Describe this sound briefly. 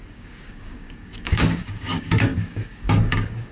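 Clacks, knocks and scraping as the black G3030 unit is worked loose and slid out of its metal housing, in two clusters.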